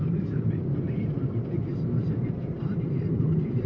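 Steady road and engine rumble of a moving car, heard from inside the cabin.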